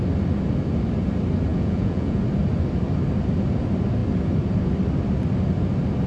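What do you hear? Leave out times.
Steady airliner cabin noise: the constant drone of the engines and rushing air, heavy in the low end, heard from a window seat in flight.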